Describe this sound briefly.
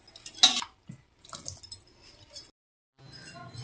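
A few light metallic clinks and rattles from a stainless steel mesh strainer as boiled potato sticks are tipped and shaken in it.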